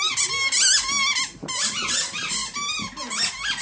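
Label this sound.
squeaky toy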